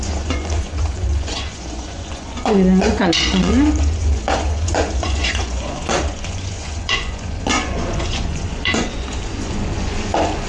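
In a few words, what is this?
spoon stirring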